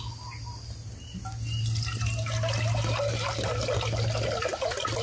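Water poured from a plastic bottle into a metal cooking pot hanging over a campfire. The pour starts about one and a half seconds in and gets louder.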